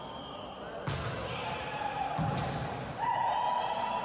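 Volleyball hit by hand: a sharp smack about a second in and a softer contact more than a second later, echoing in a large gym, with players' and onlookers' voices. A loud held tone starts near the end.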